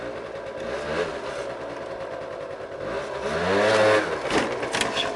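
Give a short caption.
Vespa ET2's 50cc two-stroke scooter engine revved up and let back down.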